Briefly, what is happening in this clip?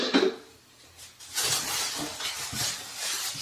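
Unpacking noise.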